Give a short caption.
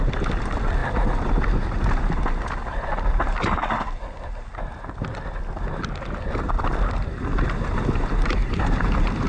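YT Capra enduro mountain bike ridden fast down a forest dirt trail: wind buffets the action camera's microphone over tyre noise on the dirt, with constant rattling and knocking from the bike over bumps.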